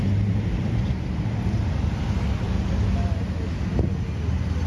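Vehicle engines idling nearby with a steady low hum, and wind buffeting the microphone.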